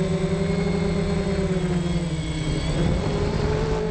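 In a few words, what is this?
drone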